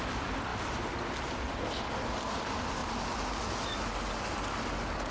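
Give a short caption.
Street traffic noise from passing cars.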